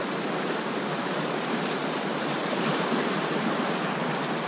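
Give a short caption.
Class III whitewater rapid rushing around an inflatable raft: a steady, dense wash of churning water and splashing.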